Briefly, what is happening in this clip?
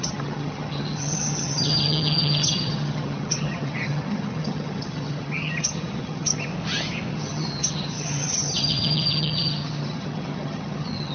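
Birds chirping.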